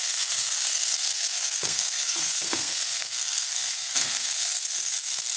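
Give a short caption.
Chopped potatoes sizzling steadily in hot oil in a steel pot, stirred with a steel ladle that knocks against the pot now and then.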